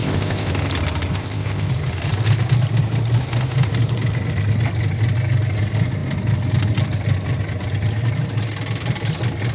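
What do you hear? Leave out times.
Small fishing boat's engine idling with a steady low drone.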